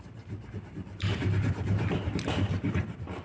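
Coloured pencil scratching faintly on paper as a small area of the drawing is shaded in. It starts about a second in.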